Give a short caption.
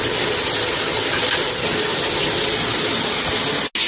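Water spraying steadily from a Cobbe filtered handheld shower head onto the shower wall and bathtub.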